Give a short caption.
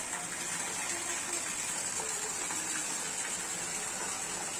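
Heavy rain with a stream of runoff water pouring from the roof edge and splashing onto the ground and a drain grate: a steady gushing noise.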